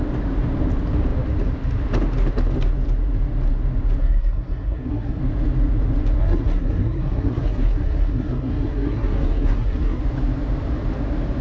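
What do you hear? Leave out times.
Subway train running between stations: a steady low rumble under a constant hum.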